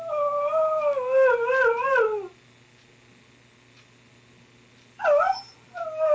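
Husky-type dog howling: one long wavering howl that slides down in pitch, a short yelp about four and a half seconds in, then a second, shorter howl falling in pitch. The dog is calling out to check whether its absent family is within hearing.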